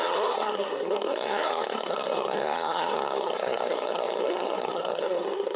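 Twin propeller engines of a 1:8 scale Dash 8 model airliner running on the ground at low power, the pitch slowly rising and falling. Near the end they are cut and wind down, slowing to a few separate clicks.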